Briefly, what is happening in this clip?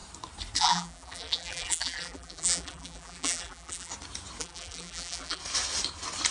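Close-miked chewing of a mouthful of braised pork: soft wet mouth sounds with many small clicks and lip smacks.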